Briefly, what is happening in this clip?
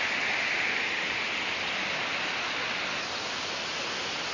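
Water rushing in a shallow cascade down sloping rock slabs of a forest stream: a steady hiss.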